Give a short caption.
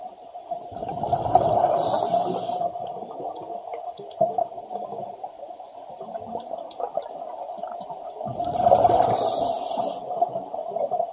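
Scuba diver breathing through a regulator underwater.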